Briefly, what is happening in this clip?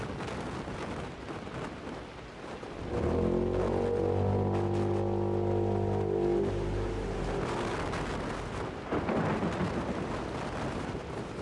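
Storm wind and rain.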